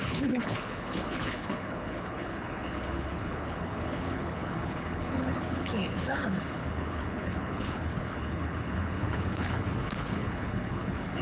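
Car engine and road noise heard from inside the cabin while driving, a steady low rumble.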